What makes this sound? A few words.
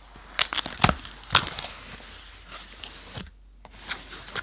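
packing tape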